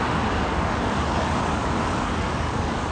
Soundscapes > Urban
City street noise after rain. Rush hour
Afternoon Saint-Petersburg traffic after rain at June 2025